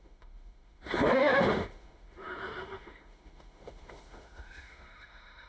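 Horse neighing: one loud call about a second in, then a softer one about a second later, with faint hoofbeats on sand between and after.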